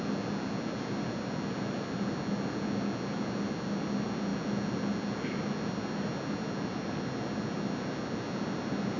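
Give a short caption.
Steady room noise: an even hiss with a constant low hum and no distinct events.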